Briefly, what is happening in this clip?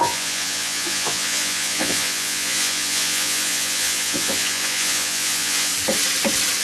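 Sliced vegetables sizzling in a nonstick frying pan as a wooden spoon stirs and turns them, with scattered sharp knocks of the spoon against pan and plate.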